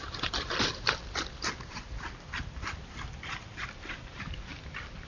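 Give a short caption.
Coyotes walking through dry fallen leaves.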